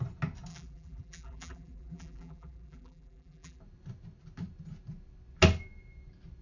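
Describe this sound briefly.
Camera parts being handled and fitted back together: scattered light plastic clicks and taps.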